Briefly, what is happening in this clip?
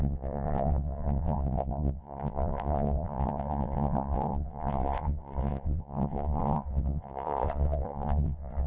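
Muffled underwater water noise picked up by a submerged camera.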